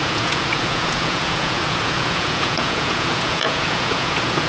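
A wooden fork knocking on a wooden plate: a light tap a little before three seconds in, then a sharper knock about a second later as the fork is set down. A steady hiss runs underneath.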